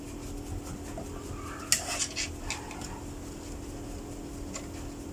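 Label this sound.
handling noise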